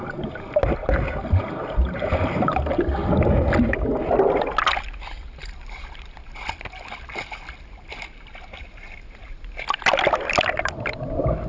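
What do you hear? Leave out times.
Choppy lake water splashing and sloshing over a GoPro camera held at the surface, with bubbling and gurgling when it goes under; several loud splashes along the way.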